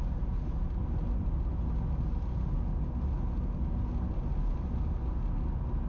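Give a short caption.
A car driving along a road: a steady low rumble of engine and tyre noise.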